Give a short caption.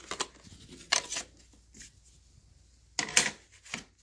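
Handling noises from an upright vacuum cleaner with its motor off: an irregular string of sharp scrapes, clicks and rustles.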